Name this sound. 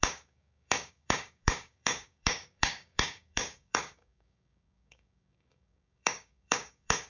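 hammer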